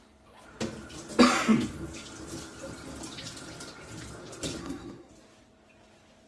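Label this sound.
water tap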